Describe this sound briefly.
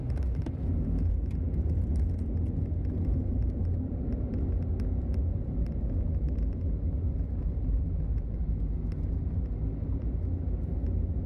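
Car driving on a narrow mountain road, heard from inside the cabin: a steady low rumble of engine and tyre noise, with faint clicks scattered throughout.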